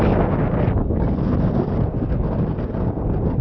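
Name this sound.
wind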